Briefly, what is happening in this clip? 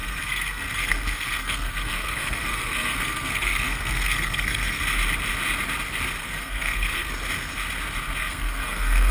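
Wind buffeting a helmet-mounted camera's microphone on a drift trike rolling fast down a paved road, with the steady hiss of its hard plastic rear wheels rolling and sliding on the asphalt.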